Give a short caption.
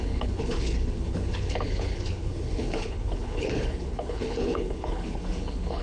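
Footsteps walking through the castle: light, irregular taps.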